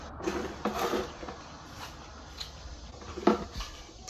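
Handling noise: a few light knocks and rustles as a plastic electric leaf blower and its cord are picked up and moved on a hard floor, with the sharpest knock about three and a half seconds in.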